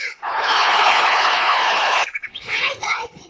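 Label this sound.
child voice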